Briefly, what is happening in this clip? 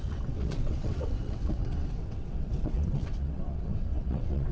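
Passenger train rolling out of a station, heard from inside the carriage.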